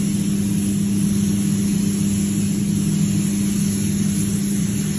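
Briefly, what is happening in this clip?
Steady drone and hiss in a paint spray booth: the booth's ventilation fans running while a gravity-feed spray gun sprays paint from a compressed-air hose.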